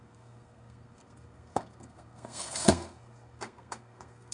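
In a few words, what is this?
power screwdriver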